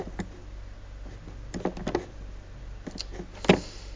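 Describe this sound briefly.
Computer mouse clicks, short and scattered, several in quick pairs.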